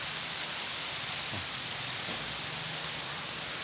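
Steady outdoor background hiss, even throughout, with no distinct sounds standing out.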